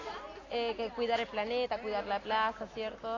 Plaza el Descanso, Valparaíso, Chile - the english teacher explains
the english teacher of the nearby school explains an environmental action of the kids, who are putting up poster and cardboards around the place, saying that people should take care about the planet in general and particularly this place
(Sony PCM D50)
Valparaíso, Región de Valparaíso, Chile, 1 December 2015